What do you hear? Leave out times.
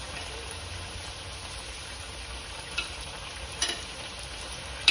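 Unniyappam batter balls deep-frying in hot oil in the cavities of an unniyappam pan, a steady sizzle, with a metal spoon clicking against the pan a few times as the balls are turned.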